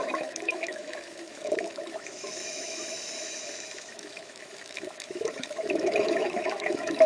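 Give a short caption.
Scuba diver breathing through a regulator underwater.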